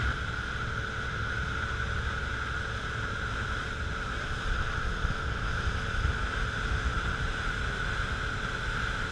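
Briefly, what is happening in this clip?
Speedboat running at speed: engine with a steady high whine, water rushing past the hull and wind on the microphone.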